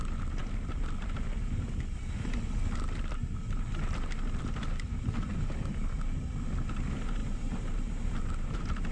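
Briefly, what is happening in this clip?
Wind rushing over the microphone and mountain bike tyres rolling over a dirt trail on a descent, steady throughout, with small knocks from bumps and a faint steady high whine underneath.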